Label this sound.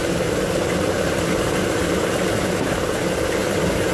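air compressor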